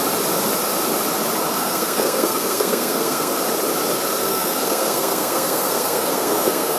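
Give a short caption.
A 5-inch gauge live-steam model locomotive.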